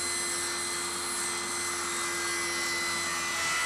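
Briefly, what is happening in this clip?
Table saw running steadily, a hum under a high whine, as a strip of quarter-inch masonite hardboard is fed through the blade.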